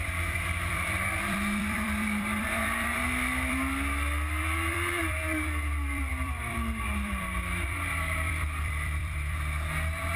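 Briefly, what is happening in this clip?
Motorcycle engine on a racetrack lap, its note climbing and falling several times as the rider accelerates out of corners and shuts off for the next ones. A heavy, steady wind rush on the bike-mounted camera's microphone runs underneath.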